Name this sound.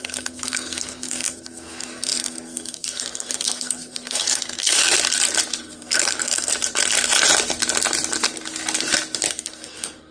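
foil wrapper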